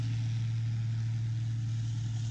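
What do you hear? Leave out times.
New Idea Uni-System self-propelled forage harvester chopping standing corn close up: a steady engine hum under the rush and rattle of the corn head and chopper.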